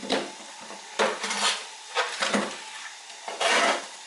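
Chef's knife cutting fresh pineapple into spears on a wooden cutting board: several short cuts and knocks of the blade against the board, then a longer, louder rasping stroke near the end.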